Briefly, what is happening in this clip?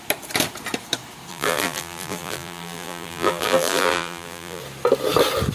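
Hard plastic clicks, knocks and rattles as a Shark ION robot vacuum's dustbin is unlatched and pulled out of the robot: a string of separate sharp clicks at uneven intervals.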